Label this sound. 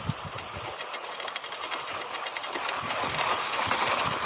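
skis on snow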